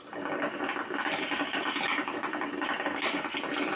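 Water bubbling through a small glass dab rig, a 10 mm recycler, as a dab is inhaled through it: a fast, steady gurgle that starts just after a brief tick at the start.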